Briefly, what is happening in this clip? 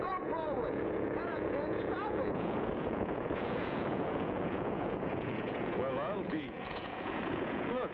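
Several voices whooping and yelling in short rising-and-falling war whoops, over the steady running of an old truck's engine.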